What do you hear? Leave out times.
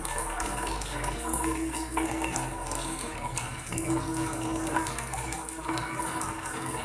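Tap water pouring in a steady stream from a faucet-mounted water filter into a bucket, splashing on the shallow water at its bottom.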